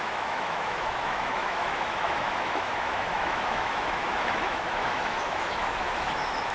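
Steady rushing outdoor background noise, with a few faint bird chirps and a brief click near the end.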